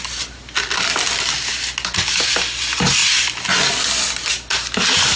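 Cellophane crinkling as it is pressed and smoothed by hand onto double-stick tape inside a cardboard box, with hands rubbing on the cardboard and a few light knocks.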